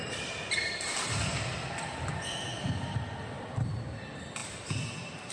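Badminton rally: players' feet thudding on the court about five times at uneven intervals, with several sharp cracks of rackets striking the shuttlecock.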